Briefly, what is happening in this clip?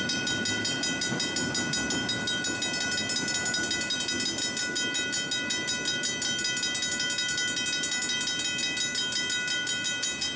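Griswold mechanical crossing bells ringing rapidly and continuously over the rumble of a double-stack intermodal freight train rolling slowly through the crossing.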